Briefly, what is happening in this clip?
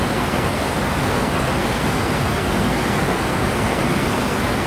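Shallow stream rushing over rocks and small rapids: a steady, even rush of water.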